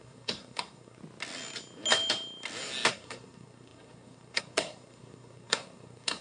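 Carriage of a 1936 Erika Model M typewriter pushed along by hand during margin setting: irregular mechanical clicks and short rattles. A brief bell-like ding comes a little under two seconds in, typical of the margin bell.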